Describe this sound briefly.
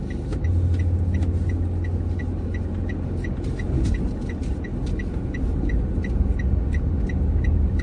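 Car running, heard from inside the cabin as a steady low rumble.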